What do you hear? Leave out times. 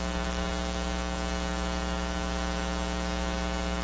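Steady electrical mains hum with a hiss of static, unchanging throughout: a recording line carrying only interference, with the lecture's own sound missing.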